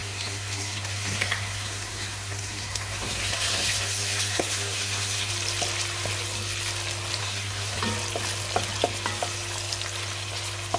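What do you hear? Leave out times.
Chopped red onions sizzling and crackling in hot oil in a pot.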